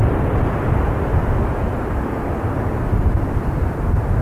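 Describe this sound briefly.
Airbus A400M Atlas transport's four turboprop engines and eight-bladed propellers running after a low pass, the roar fading and growing duller as the aircraft flies away.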